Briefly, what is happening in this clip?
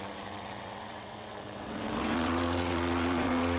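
Paramotor's two-stroke engine and propeller running. Its pitch falls as it passes and the sound fades.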